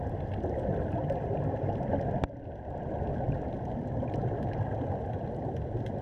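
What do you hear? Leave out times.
Steady, muffled rushing and bubbling of air spilling from an air-fed sea-walker diving helmet, heard underwater through a GoPro's housing, with a few faint clicks.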